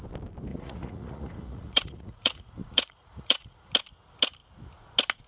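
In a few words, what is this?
airsoft gun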